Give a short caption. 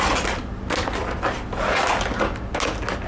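Plastic snack wrappers crinkling, with boxes and cans tapping as they are set onto a plastic rolling cart's shelf: an irregular run of crackles and light knocks, broken by a few brief drop-outs.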